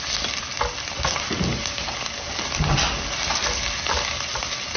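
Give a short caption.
Chopped garlic and onion sizzling in hot oil in a pan while being stirred, with a steady frying hiss and short scattered clicks of the utensil against the pan.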